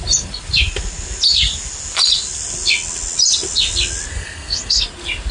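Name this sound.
birds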